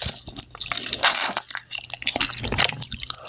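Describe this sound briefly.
Close-miked biting and chewing of roasted meat: wet mouth sounds with many small, irregular clicks.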